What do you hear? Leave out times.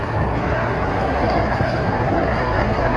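Steady rushing city ambience from road traffic on the highways.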